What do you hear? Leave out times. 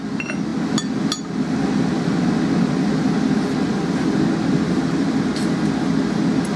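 A blacksmith's hammer striking hot steel on an anvil, about ten scattered single blows and clinks, a few of them heavy, including blows on a hand punch held on the hook to punch its hanging hole.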